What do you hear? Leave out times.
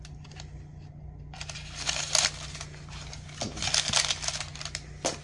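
Handling noise from a TACKLIFE portable tire inflator being turned over in the hands and its cord unwrapped: scattered clicks and knocks of the plastic casing, with rustling and crinkling. A steady low hum runs underneath.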